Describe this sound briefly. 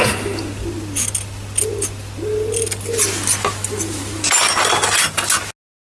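Scissors snipping through soft foam in short clicks, with a dove cooing over and over in the background.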